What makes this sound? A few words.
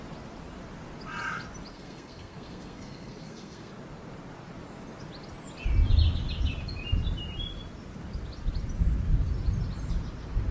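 ambient noise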